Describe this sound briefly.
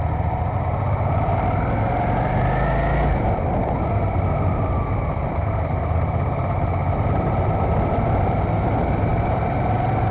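Motorcycle engine running at town speed with wind and road noise, picked up on the bike itself.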